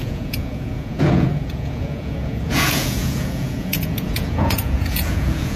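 Metal belt buckle and its prong clicking and clinking as they are handled, a string of sharp light clicks. A louder dull thump comes about a second in, and a brief rustle about halfway.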